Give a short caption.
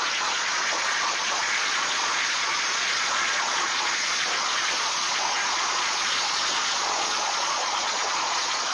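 CNC plasma table's torch cutting a metal sheet.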